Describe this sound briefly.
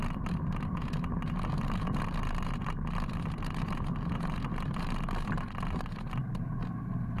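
Steady rush of wind over a bike-mounted camera's microphone, mixed with the rolling noise of bicycle tyres on gravel and tarmac while riding.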